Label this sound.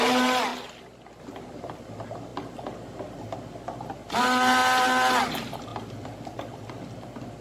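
stick blender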